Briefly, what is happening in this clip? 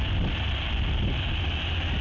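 Heavy diesel engines of an O&K RH120-C hydraulic mining shovel and a Caterpillar 777F haul truck working together, a loud steady low rumble with no pauses.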